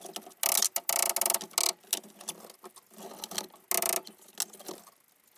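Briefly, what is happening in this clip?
Irregular bursts of ratcheting clicks and rattles, consistent with the hand-cranked winch of a material lifter being wound to raise and settle a timber A-frame.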